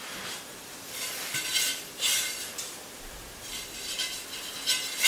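Wood-look porcelain floor tile being handled and laid: several short, faint scrapes and clinks of hard tile against mortar and neighbouring tiles.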